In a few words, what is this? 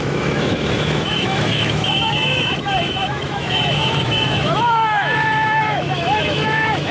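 vehicle horn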